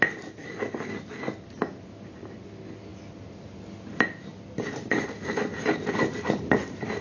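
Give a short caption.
Stone pestle grinding garlic paste on a flat stone mortar (ulekan and cobek).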